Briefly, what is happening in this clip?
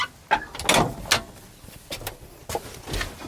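A run of sudden mechanical clanks and thuds with short whooshing noise, about seven in all.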